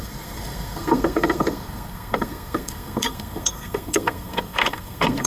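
Light metallic clicks and clinks of quick-release pins being worked into a steel ladder mount bracket by hand: a run of them a little over half a second in, then single irregular clicks.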